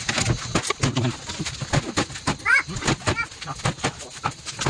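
Kitchen knife chopping meat on a wooden cutting board, with sharp chops coming unevenly about twice a second. A short bird call sounds a little past the middle.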